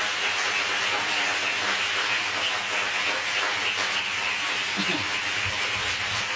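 Audience applauding steadily after the end of a recited poem, the applause cutting off near the end.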